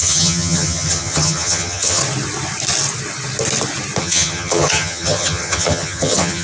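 Metal spoon turning fried almond briouats over in a bowl of honey, giving irregular light clicks and taps against the bowl and the pastries.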